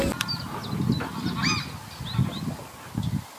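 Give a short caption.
Birds calling repeatedly in short, irregular calls.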